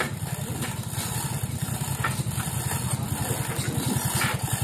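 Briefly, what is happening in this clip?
A small engine idling with a steady fast low pulse, with a few sharp knocks now and then.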